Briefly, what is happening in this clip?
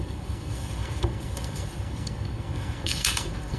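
Spring-loaded desoldering pump (solder sucker) being cocked and fired over a circuit board's solder joints, giving sharp plastic snaps.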